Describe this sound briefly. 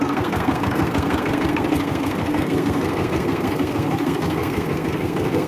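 Single-cylinder diesel engine of a two-wheel power tiller running under way, a fast, even knocking beat.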